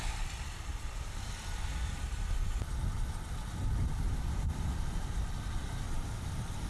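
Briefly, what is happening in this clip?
Motorcycles on the move: a steady low rumble of engines and road noise.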